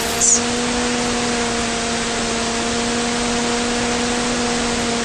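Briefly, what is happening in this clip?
Electric motor and propeller of a SonicModel Mako FPV plane droning at a steady pitch.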